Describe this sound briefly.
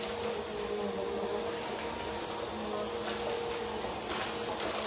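Bissell PowerForce Helix upright vacuum running.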